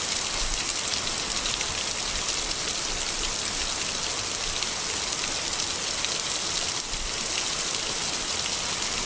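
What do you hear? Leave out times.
Heavy rain pouring down steadily in a thunderstorm.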